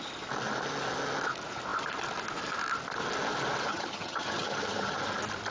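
Corgi puppies' small paws pattering and scrabbling over dry dirt and gravel as the litter runs and plays, with many quick light ticks and some faint high-pitched squeaking.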